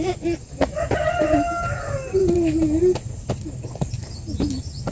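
A rooster crowing once, a long call starting a little over half a second in and lasting about two seconds, with a few short calls around it. Scattered light knocks throughout, the hand tool chopping into soil.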